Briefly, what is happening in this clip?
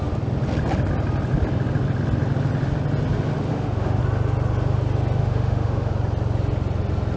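A vehicle's engine running steadily while on the move along a road, with wind noise.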